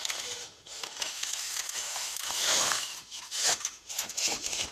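Close handling noise on a wooden sofa frame: rough rubbing and scraping with irregular light knocks and clicks. A louder rough rustle swells about two and a half to three seconds in.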